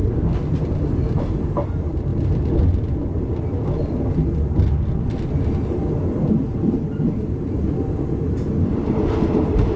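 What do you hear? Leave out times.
Thai ordinary passenger train running along the line, heard from inside a third-class coach: a steady rumble of wheels on rail with occasional knocks over the rail joints.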